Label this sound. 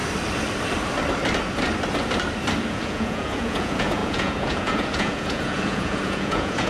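steam train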